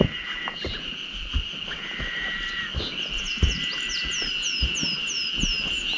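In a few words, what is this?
insect chorus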